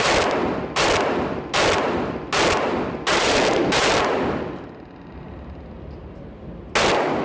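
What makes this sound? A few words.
pistol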